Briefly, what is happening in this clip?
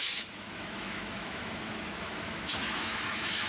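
Compressed-air blow gun hissing in bursts.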